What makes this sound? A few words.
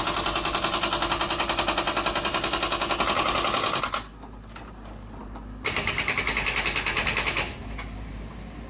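hydraulic breaker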